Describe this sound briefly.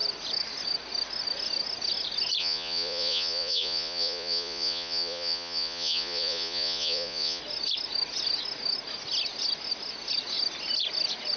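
Insects trilling steadily at a high pitch, with frequent short sharp chirps on top and faint lower warbling calls behind.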